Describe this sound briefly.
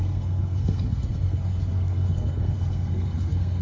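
Small fishing boat's engine running steadily, with water washing along the hull.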